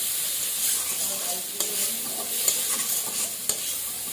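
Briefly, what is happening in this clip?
Food sizzling in hot oil in a metal wok, with a metal utensil stirring and scraping against the pan in frequent sharp clicks.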